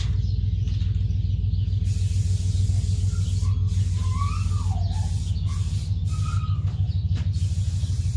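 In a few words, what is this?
spray can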